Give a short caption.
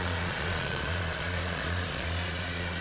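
A large farm machine's engine running with a steady deep hum that slowly fades.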